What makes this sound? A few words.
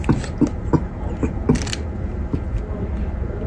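chewing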